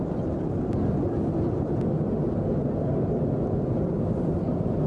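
Steady low rumble of an airliner's cabin noise.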